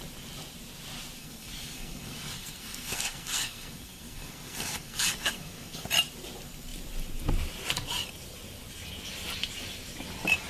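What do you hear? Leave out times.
Cleaver slicing boiled cured pork belly into strips on a thick wooden chopping block: a run of irregular sharp knocks as the blade cuts through and meets the wood.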